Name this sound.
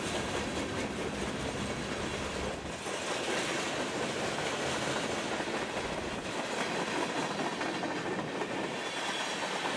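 freight train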